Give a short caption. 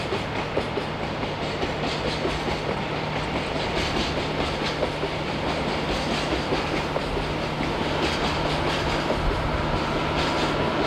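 A diesel train running past.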